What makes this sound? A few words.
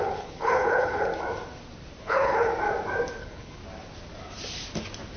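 dog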